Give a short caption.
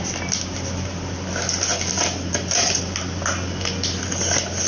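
Irregular crisp crackling and crunching with scattered sharp clicks, over a steady low hum.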